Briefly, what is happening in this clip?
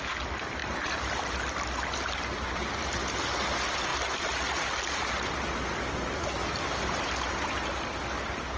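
Steady rushing noise like surf over a low hum, swelling slightly now and then, with a few faint rustles and taps as the card pages of a handmade scrapbook album are handled.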